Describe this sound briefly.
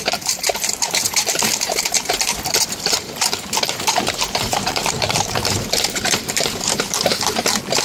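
Horses' hooves clip-clopping on a paved road as they pull a carriage, a steady run of sharp strikes.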